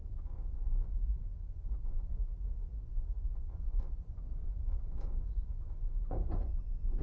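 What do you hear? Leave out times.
Steady low rumble of passenger trains rolling, heard from inside a carriage, with scattered wheel knocks.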